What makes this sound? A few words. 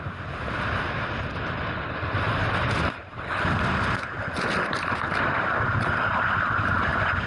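wind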